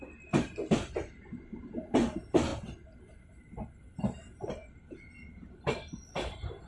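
Train running on the track, its wheels knocking over the rail joints in pairs, a pair about every two seconds.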